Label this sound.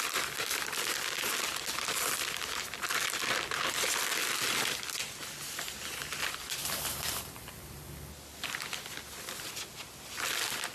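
packaging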